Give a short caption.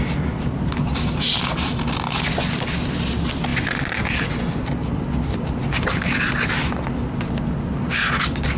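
Pages of a glossy album photobook being turned by hand.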